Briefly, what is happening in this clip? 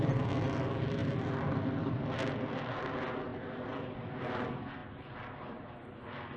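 Jet noise from a MiG-29 Fulcrum's twin turbofan engines as the fighter climbs away overhead.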